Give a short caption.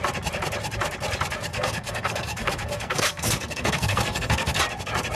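Bates & Edmonds stationary gas engine running close up: a fast, steady mechanical clatter of its valve gear and linkage.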